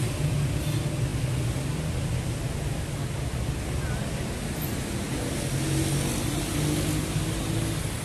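City street traffic noise: a steady rumble of cars and motorbikes going by on the road beside the sidewalk.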